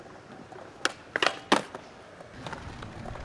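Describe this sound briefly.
Skateboard wheels rolling on smooth concrete, cut by repeated sharp clacks of tails popping and boards landing, with the board grinding along a concrete ledge in places.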